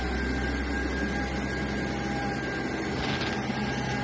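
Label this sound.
forklift engine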